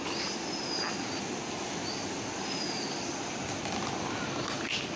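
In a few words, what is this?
phone mount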